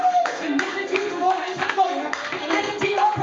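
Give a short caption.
Steady rhythmic hand clapping from a church congregation, with raised voices calling out over it.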